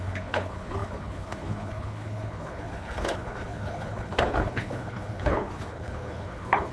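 Battery-powered Leaps and Bounds Thrill and Chase cat toy running: its small motor whirs steadily as it spins feather wands around the base of its plastic dome. Half a dozen short knocks and clicks come through it as a cat paws at the plastic toy.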